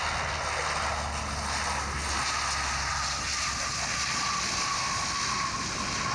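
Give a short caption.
Convair CV-580's Allison turboprop engines on landing, growing louder as the plane comes in and passes close.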